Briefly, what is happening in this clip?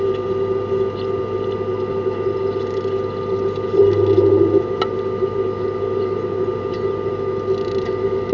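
A steady low hum of several fixed tones.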